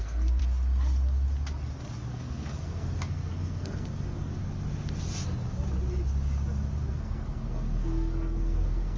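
Engine and drivetrain of a MAN ND 313 double-decker bus under way, heard from the passenger deck: a steady low drone that changes level in steps a few times as it drives.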